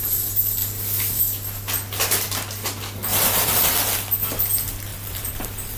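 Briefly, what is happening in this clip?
Rustling and light knocks as someone handles wrapped presents.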